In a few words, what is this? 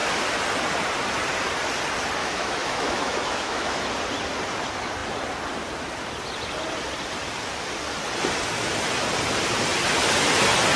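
ocean waves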